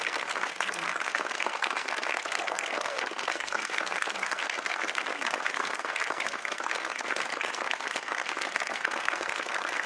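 Audience applauding steadily for the cast's curtain call, a dense even clapping with a few faint voices calling out among it.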